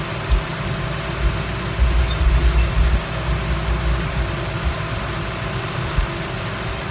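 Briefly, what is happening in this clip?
Scattered small clicks and plastic rattles as the parts of a plug's strain relief are fitted by hand into its plastic housing, with low handling bumps, over a steady faint hum.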